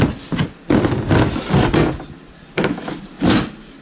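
Metal objects being handled and slid around on a sheet of cardboard lying on a steel table: a string of knocks and scrapes as a can, a steel rod and a cast-iron weight plate are set down and pushed about, the loudest knock about three and a half seconds in.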